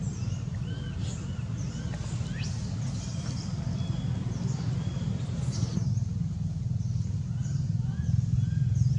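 Steady low rumble, like distant traffic, with short high chirping calls scattered over it and a single sharp click near the end.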